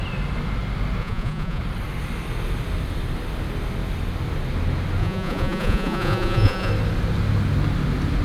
大園仁壽宮, Dayuan Dist., Taoyuan City - In the square of the temple
In the square of the temple, Birds sound, Traffic sound
Taoyuan City, Taiwan, 18 August